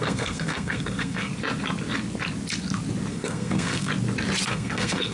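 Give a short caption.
Close-miked chewing of a mouthful of Vietnamese vermicelli bowl with fresh vegetables and spring rolls: irregular small crunches and wet mouth clicks.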